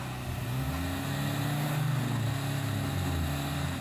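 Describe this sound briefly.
Off-road 4x4 engine running under load, revving up and down while a vehicle is pulled along a deep mud track on a tow strap.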